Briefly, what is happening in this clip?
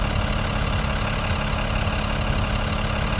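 Vehicle engine idling steadily, heard from inside the cabin: a constant low rumble with a steady hum that does not change.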